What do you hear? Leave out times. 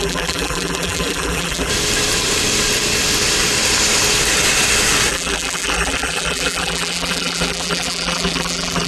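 Croissant dough sizzling and crackling inside a rotating waffle maker, a steady rain-like patter of frying.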